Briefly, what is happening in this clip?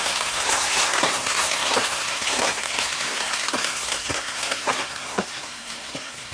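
Sauerkraut with mushrooms and onions frying in butter in a skillet: a steady crackling sizzle that slowly fades, with a few sharp clicks of metal tongs against the pan as the kraut is stirred and turned.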